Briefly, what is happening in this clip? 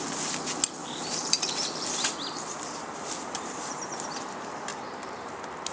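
Footsteps rustling through tall grass and brush, with irregular clicks and clinks of carried rifles and gear.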